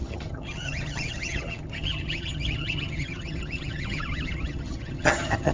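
A flock of birds calling, many short overlapping honking calls at once. About five seconds in, a louder rustling clatter of handling noise on the microphone.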